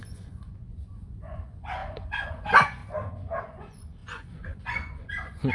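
Bắc Hà dogs squabbling with each other: a string of short barks and yips, loudest about two and a half seconds in, over a steady low rumble.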